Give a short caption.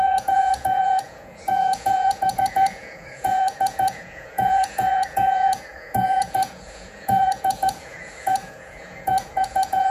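Morse code (CW) being sent on a 2 m transceiver: a single steady tone keyed on and off in dots and dashes, the sidetone of the station transmitting.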